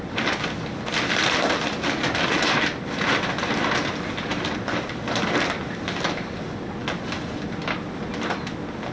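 Newsprint ad sheets crinkling and rustling as a cat rolls and squirms on them, in irregular bursts of crackles, busiest in the first half and sparser toward the end.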